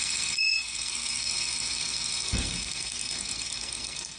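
Treadmill DC motor running from its control board with a steady high whine. A short beep from the control console comes about half a second in, after which the whine slowly fades as the motor is stopped and winds down. A dull thump comes midway and a small click near the end.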